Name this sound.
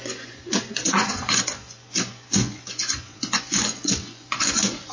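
clicks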